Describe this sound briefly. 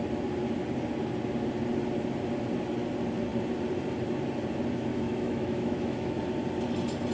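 Steady hum and rush of a lit glass lampworking bench torch and its bench equipment running without a break.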